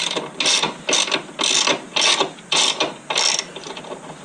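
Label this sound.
ratchet wrench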